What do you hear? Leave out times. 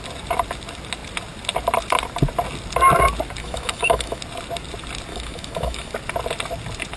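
Muffled underwater sound through a camera's waterproof housing: scattered irregular clicks and knocks over a low, steady water noise.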